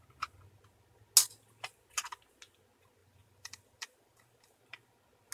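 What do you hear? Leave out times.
Small screwdriver undoing the screws that hold a metal shield to a 2.5-inch laptop hard drive: scattered light clicks and ticks at irregular intervals.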